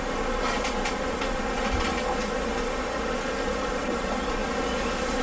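Honeybees buzzing steadily en masse around freshly cut comb, with a few light clicks from handling.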